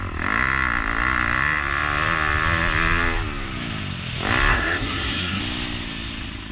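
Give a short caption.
Dirt bike engine ridden hard, the revs climbing and dropping again and again through the gears, over a low rumble on the helmet camera's microphone.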